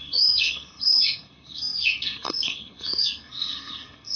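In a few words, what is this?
chick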